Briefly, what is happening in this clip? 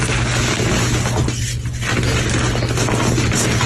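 Thick powdery gym chalk pies being crumbled and crushed by hand, dry chalk crunching and sifting through the fingers into a tray, with many small cracks and a few louder snaps of chunks breaking.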